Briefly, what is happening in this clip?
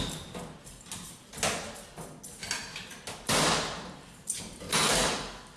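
Sheet metal of a recessed paper towel dispenser being wrenched back and forth by hand to break its spot welds, giving about half a dozen irregular metallic bangs and scrapes.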